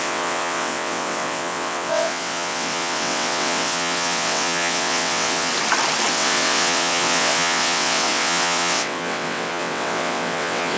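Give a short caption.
Shallow forest stream flowing over rocks, a steady rushing of water.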